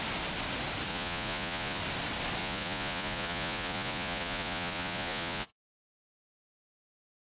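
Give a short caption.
Waterfall on the River Bran.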